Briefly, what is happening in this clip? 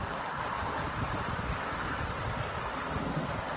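7¼-inch gauge miniature live-steam Britannia locomotive running with its passenger cars: a steady hiss of steam over the rumble of the train on the track.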